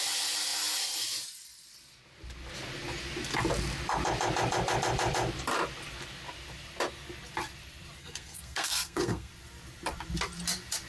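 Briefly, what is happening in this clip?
Hand and power tools working on a bare metal van floor.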